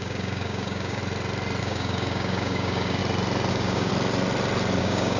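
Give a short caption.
Webb WER410HP petrol rotary lawn mower, its 132cc four-stroke OHV engine running steadily while mowing.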